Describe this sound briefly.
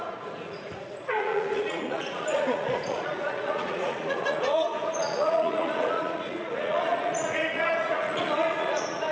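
Live futsal play in an echoing sports hall: many short squeaks of indoor shoes on the court floor, the ball being kicked and bouncing, and players calling out.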